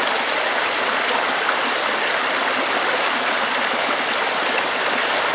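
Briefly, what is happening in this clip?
A shallow, boulder-strewn river rushing and rippling over stones, a steady hiss of running water.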